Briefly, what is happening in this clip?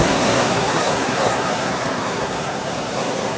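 Sea surf.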